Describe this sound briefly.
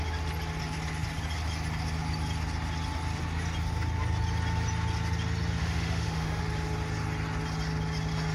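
Tiger I tank driving on its tracks, its Maybach V12 petrol engine running with a steady low drone and a wavering high whine over it.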